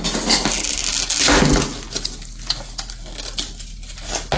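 Paper packaging sleeves and cardboard toy tubs being torn and pulled open by hand. A loud rip comes about one and a half seconds in, followed by light crinkling and small scattered clicks, with one sharper click near the end.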